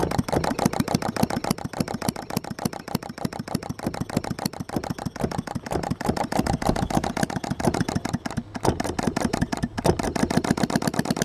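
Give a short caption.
Rudy Kouhoupt's Pioneer model engine, a two-stroke non-compression gasoline engine, running steadily with a rapid, even ticking of firing strokes and moving parts. It is warming up.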